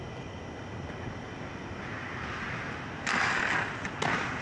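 Aggressive inline skate wheels rolling on concrete, then a hard clack followed by a short scraping slide, and a second clack about a second later as the skates strike and land.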